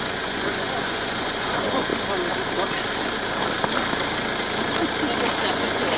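Indistinct talk among a few people over a steady hiss.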